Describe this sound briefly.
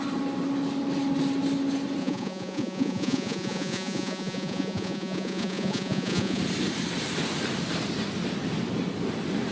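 Freight train cars rolling past close by: a steady rumble and clatter of steel wheels on rail.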